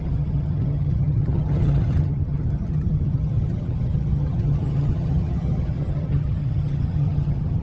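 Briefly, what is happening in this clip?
Steady engine and road rumble heard from inside a moving car.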